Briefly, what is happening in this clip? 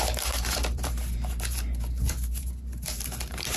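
Wax paper wrapper of a 1991 Fleer basketball card pack being torn open and crinkled by hand, in several short bursts of crackling.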